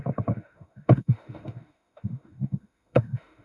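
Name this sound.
keyboard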